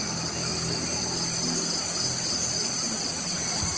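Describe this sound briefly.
Steady, high-pitched chorus of insects, several overlapping trilling tones with a fine pulse.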